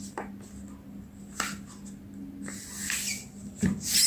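A4 paper sheet rustling and crinkling as hands crease and flatten it on a table: a few faint crinkles, then a louder sliding rustle near the end.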